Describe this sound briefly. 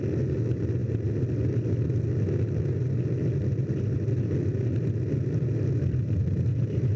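Homemade longboard's wheels rolling over rough asphalt, a loud, steady, deep rumble picked up through the board-mounted camera.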